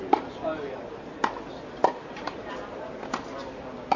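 Tennis ball struck by rackets in a baseline rally on a grass court: about four sharp pops roughly a second apart, with fainter hits between, over a murmur of onlookers' voices.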